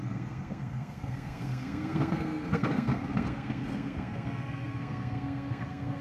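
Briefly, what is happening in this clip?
Kobelco hydraulic excavator's diesel engine running steadily while loading a dump truck.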